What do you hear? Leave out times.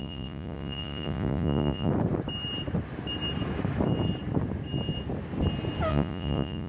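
Takeuchi TB290 excavator's diesel engine and hydraulics working as it digs dirt, the engine note surging unevenly with the digging.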